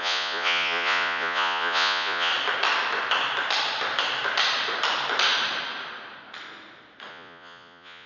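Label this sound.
table tennis ball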